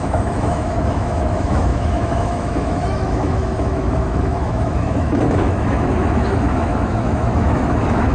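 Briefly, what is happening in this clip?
Odakyu 8000 series electric train running at speed, heard from the front cab.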